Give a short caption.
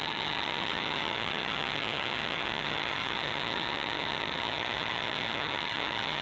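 RC model airplane's motor and propeller heard from a camera on board: a loud, steady whine over rushing noise.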